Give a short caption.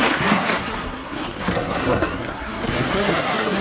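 Paddle strokes splashing and water rushing along the hull of a moving inflatable kayak, a steady noise that swells and eases with the strokes.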